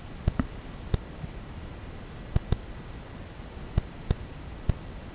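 Computer mouse button clicking: about nine sharp, separate clicks, some in quick pairs, as text in a document is clicked into and selected.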